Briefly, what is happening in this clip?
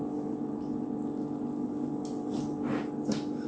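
A steady electrical hum made of several low tones, with a few faint scrapes and taps of a knife slicing through a roast beef tenderloin on a wooden cutting board.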